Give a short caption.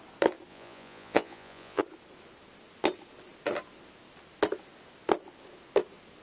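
Nunchaku striking plastic bins played as drums.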